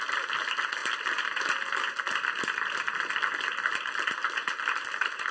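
Audience applauding: steady, dense clapping of many hands.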